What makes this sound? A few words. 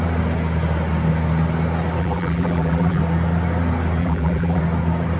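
combine harvester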